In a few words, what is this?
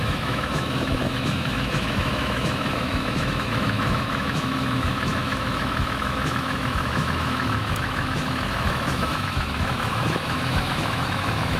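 diesel engine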